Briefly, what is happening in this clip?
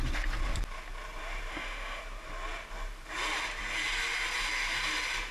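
Dirt bike engines running.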